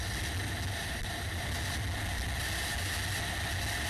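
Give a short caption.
Dual-sport motorcycle engine running at a steady cruise on a gravel track, heard loud and unbroken from a helmet camera with a dense rush of wind noise over it.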